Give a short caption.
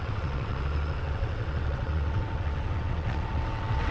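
Heavy tow truck's diesel engine running steadily, a low rumble.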